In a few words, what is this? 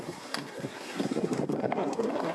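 wind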